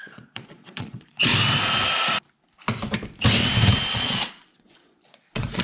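Cordless drill-driver backing out the bolts that hold a car's front bumper: two runs of about a second each with a steady whine, with small clicks and handling noises between them.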